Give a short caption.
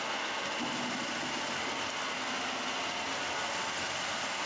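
Nine-head automatic stone polishing machine running, its rotating polishing heads grinding a wet granite slab: a loud, steady mechanical noise without a break.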